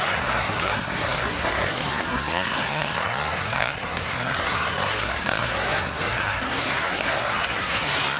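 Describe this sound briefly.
Several motocross dirt bikes' engines running and revving on the track, overlapping into one loud, continuous engine noise.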